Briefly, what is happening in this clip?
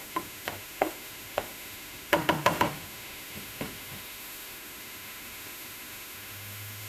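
Chicken and vegetables frying in a little vegetable oil in a pan, a steady sizzle.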